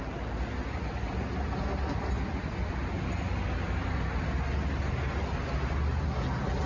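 Road traffic passing: cars and pickup trucks driving by, a steady low rumble with a little tyre hiss near the end.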